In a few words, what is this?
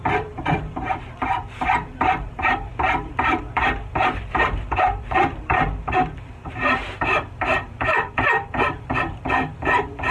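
file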